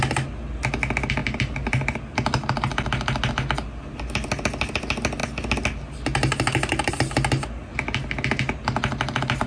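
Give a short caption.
KBD67 Lite mechanical keyboard's stabilized keys.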